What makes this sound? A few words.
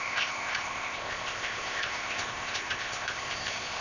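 model train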